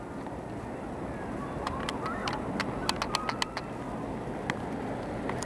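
Steady outdoor city background noise of distant traffic and wind, growing slightly louder, with a few sharp clicks in the middle.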